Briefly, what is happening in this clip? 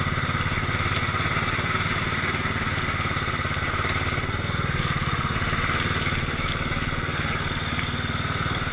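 Cub Cadet XT1 lawn tractor engine running steadily while the tractor pushes heavy snow with its front plow blade.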